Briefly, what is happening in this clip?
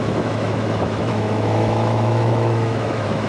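Suzuki GSX-R 1000 inline-four motorcycle engine, heard from the rider's seat, revving up and easing off several times as it accelerates and slows. A steady rush of wind noise runs underneath.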